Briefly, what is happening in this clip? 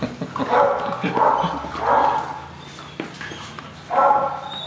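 Dogs barking.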